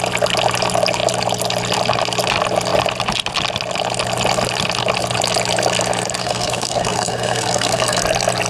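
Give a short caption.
Decorative rock fountain running, water trickling and splashing steadily over the stone, with a low steady hum underneath.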